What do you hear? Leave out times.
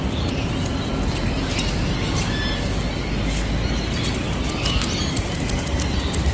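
Birds chirping, with scattered short calls over a steady low background noise.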